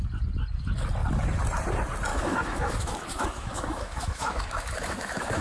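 A dog giving short, repeated whining cries, while dogs splash through a shallow stream. Wind rumbles on the microphone underneath.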